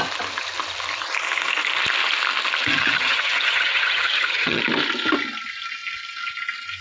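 Water poured into hot oil with frying onions in a wok, setting off a loud hissing sizzle and spatter with billowing steam. The sizzle builds for a few seconds, then drops off sharply about five seconds in to a thinner, higher sizzle.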